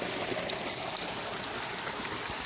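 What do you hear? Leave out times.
A small, low-running stream splashing steadily over rocks into a shallow pool, heard close to the water.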